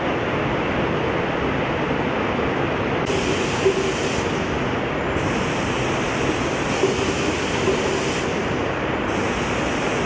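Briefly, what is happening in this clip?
Fully automatic foil transfer machine running with a steady mechanical noise.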